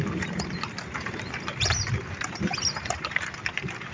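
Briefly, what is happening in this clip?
Bird calls: scattered short high chirps and clicks.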